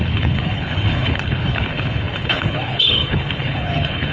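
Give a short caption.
Wind rumbling over a handlebar-mounted phone's microphone during a bicycle ride on city streets.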